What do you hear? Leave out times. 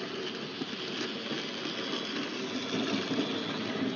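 Model railway locomotive running along the layout track: a steady whir from the small electric motor and wheels rolling on the rails.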